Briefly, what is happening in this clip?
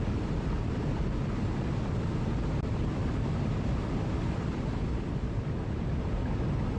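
Small waterfall cascading over boulders into a rock pool: a steady rush of falling water.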